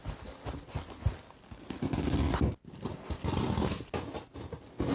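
A knife slicing through the packing tape on a cardboard box, with cardboard scraping and rustling. It comes in several rasping strokes, loudest about two seconds in and again near four seconds.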